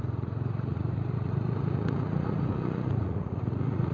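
Bajaj Dominar 400's single-cylinder engine running steadily as the bike is ridden along, heard from on the motorcycle. The engine note dips briefly about three seconds in, then picks up again.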